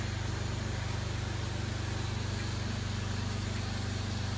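Wet shotcrete spraying rig running: a steady low machine drone under a constant hiss as wet concrete is blasted from the hand-held nozzle onto a wall.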